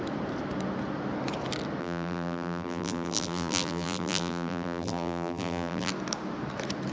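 Metallised foil sachets crinkling and crackling as they are handled, in scattered short bursts, over a steady low hum.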